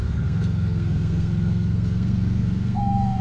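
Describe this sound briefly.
Suzuki Carry Futura pickup's engine running on the move, heard from inside the cab.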